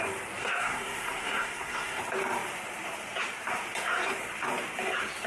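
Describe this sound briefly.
A steel spoon stirring chopped onions in a nonstick kadhai, with irregular scrapes and taps against the pan over the faint sizzle of the onions frying in oil and butter on a medium flame.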